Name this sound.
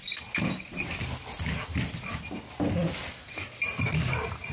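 dog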